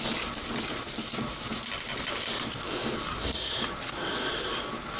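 Cloth rag rubbing and wiping against the metal parts around the worm gear and cam stack inside a Singer 513 sewing machine: a steady scratchy rustle with many light clicks.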